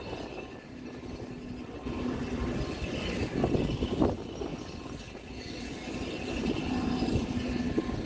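Tornado carnival ride in motion: a rumble of the ride's machinery with a low steady hum, and rushing air that rises and falls as the car swings around.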